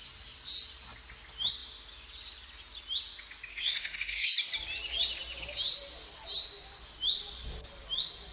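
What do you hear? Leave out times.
Small songbirds chirping and singing without pause: a busy run of quick, high chirps and trills repeating over and over.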